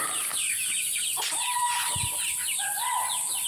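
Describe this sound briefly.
Domestic chickens clucking and calling, with many short, high, falling calls throughout and a steady high-pitched insect drone underneath.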